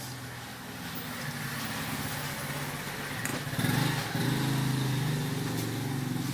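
A motorcycle engine running steadily, getting louder about three and a half seconds in and fading near the end.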